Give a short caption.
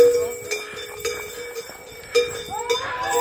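Large cowbells worn by costumed devils clanking and ringing as they walk, with one steady ringing tone under the clatter.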